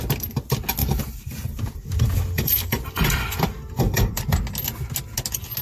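Irregular metal clicks, clinks and small knocks as hands fit an RSX race shift cable onto an aftermarket shifter box, with a few louder knocks about two, three and four seconds in.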